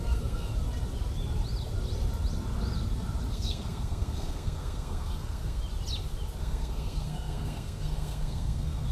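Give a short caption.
Steady low outdoor background rumble.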